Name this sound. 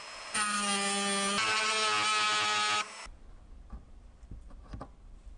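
power tool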